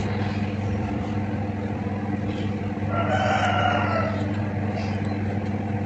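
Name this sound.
rooster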